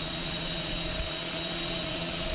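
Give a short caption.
Dassault Falcon 900 business jet's turbofan engines running at idle on the ground.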